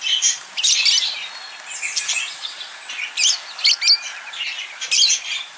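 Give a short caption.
Budgerigars chirping and chattering: short, irregular bursts of high twittering calls, with brief pauses between them.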